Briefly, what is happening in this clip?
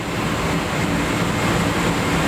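Cabin noise of a Boeing 777-200ER taxiing: its Rolls-Royce Trent engines running at idle, with the steady rumble of the airframe and wheels rolling over the apron.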